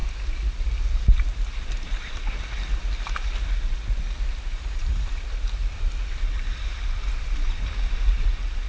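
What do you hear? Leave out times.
Wind rumbling on the microphone aboard a small fishing boat at sea.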